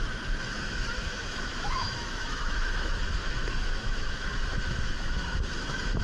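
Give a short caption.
Steady rush of water in a pool, with splashing from children wading and swimming.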